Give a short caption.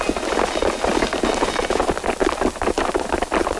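Many boots tramping on pavement as a column of men walks past, a dense irregular patter of footsteps with no break, over a low steady hum.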